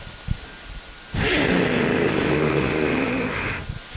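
A man's long, breathy exhale close to a handheld microphone. It starts about one and a half seconds in and lasts a little over two seconds.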